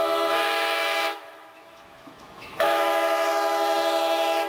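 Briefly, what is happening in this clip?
Amtrak Pacific Surfliner train's multi-note horn sounding a series of short and long blasts as it approaches.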